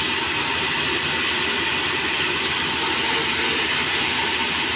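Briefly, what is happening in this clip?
Sawmill band saw running steadily as merbau timber is fed through it, a constant loud mechanical noise.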